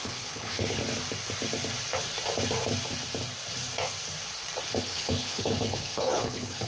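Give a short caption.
Raw chicken pieces sizzling in hot oil in a wok with onions and spices, while a metal spoon stirs and scrapes against the pan.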